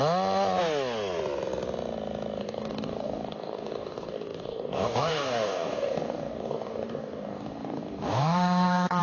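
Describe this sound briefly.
Two-stroke chainsaw cutting through the base of a coconut palm trunk at full throttle, its steady engine note dipping in pitch as it bogs in the wood.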